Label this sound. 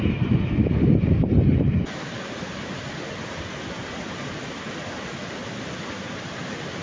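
waterfall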